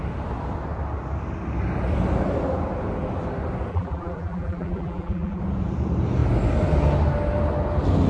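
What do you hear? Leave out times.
Highway traffic passing close by: cars and trucks go past one after another, the road noise swelling and fading with each, and their engine tones drop in pitch as they go by.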